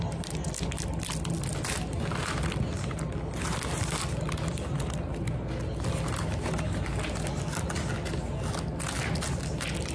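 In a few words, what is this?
plastic wrapper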